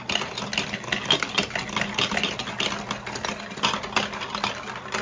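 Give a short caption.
Plastic balls rolling and clattering through a plastic block marble-run course, a dense, continual rattle of small clicks as they drop and bump along the tracks. A small electric ball elevator runs under it with a faint steady hum.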